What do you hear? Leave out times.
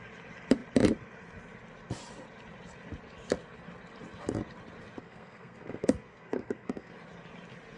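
Self-heating hot pot's heating element working in its water bath under the lid: a steady faint steaming hiss with irregular sharp pops and crackles.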